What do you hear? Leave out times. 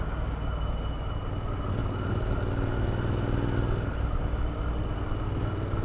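Royal Enfield Interceptor 650 parallel-twin cruising at steady speed, heard from the rider's seat as a continuous low rumble mixed with wind noise.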